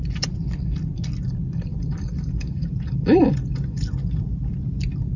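Close-mouthed chewing of a bite of tea egg (a marinated hard-boiled egg), with soft, irregular wet mouth clicks and a brief "mm" about three seconds in. A steady low hum runs underneath.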